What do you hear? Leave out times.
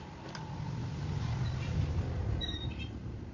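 A motor vehicle engine running.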